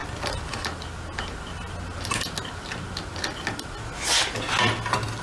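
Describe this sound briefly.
Metallic clicks, clinks and chain rattles as the rear wheel of a VéloSolex 3800 moped is fitted back into the frame, its chain hooked onto the sprocket and the axle hardware worked by hand.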